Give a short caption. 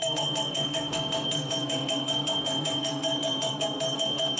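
Monarch engine lathe taking a turning cut on a welded stainless steel impeller seal ring with a carbide insert: a steady metallic ringing whine that pulses in a rapid, even rhythm, the tool cutting harder on part of each turn because the welded ring runs out of round.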